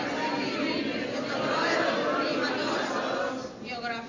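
A large group of graduates reciting the graduation oath in unison, many voices merging into one steady blur of speech.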